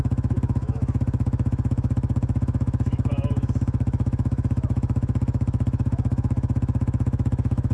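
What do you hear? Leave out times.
Engine of the vehicle towing the sled idling steadily, a constant even hum.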